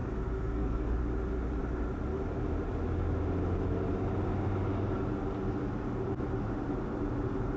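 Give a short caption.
Road and engine noise of a moving car, picked up inside the cabin, steady and slowly getting louder as the car gathers speed.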